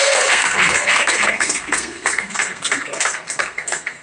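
Audience applauding a welcome, a dense burst of clapping that thins out into scattered separate claps over the last couple of seconds.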